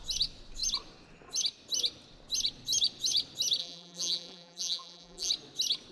Noisy sparrows discuss on a square called Voie de l'Utopie.
Ottignies-Louvain-la-Neuve, Belgium